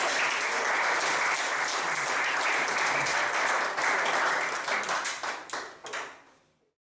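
Audience applauding, thinning into a few scattered claps and dying away about six or six and a half seconds in.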